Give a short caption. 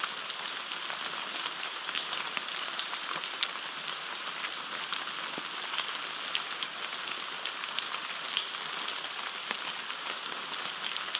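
Steady rain pattering on forest foliage: an even hiss dotted with many small drop clicks.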